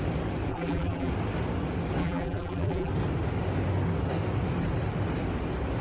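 Subway train running, a steady low rumble heard from inside the car.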